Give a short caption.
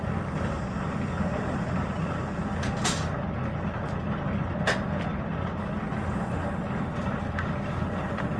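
Steady low rumble of running machinery.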